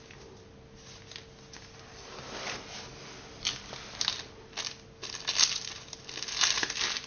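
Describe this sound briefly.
Clear plastic packaging bags crinkling and rustling as they are opened and pulled off small parts by gloved hands.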